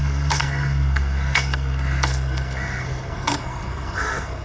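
Machete striking a bamboo pole as it is split lengthwise: a few sharp knocks. Short, repeated bird calls come between the strikes.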